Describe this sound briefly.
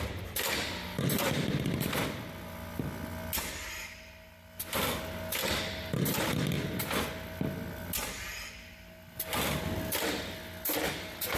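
Pneumatic t-shirt launcher robot working: many sharp clicks and clacks from its valves and moving mechanism, with several loud hisses of air.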